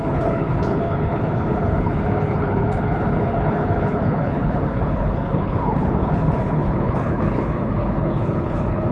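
CAF Civia electric commuter train with Siemens traction converters running, heard from inside the passenger car: steady rolling and motor noise with a few steady whining tones, one of which stops about four seconds in.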